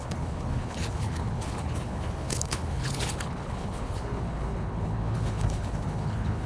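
Salad leaves rustling and snapping as they are picked by hand, in scattered short crackles, the sharpest about two and a half seconds in.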